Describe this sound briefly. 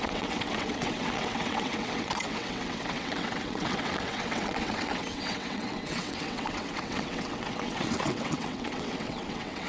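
Steady crackling rolling noise of an e-bike ride heard on a clip-on microphone: tyres on the path, with wind and clothing rustle.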